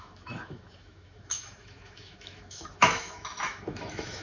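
Eating noises from bowls of noodle soup: spoons and forks tapping on ceramic bowls and soup being slurped, in scattered short sounds, the loudest about three seconds in.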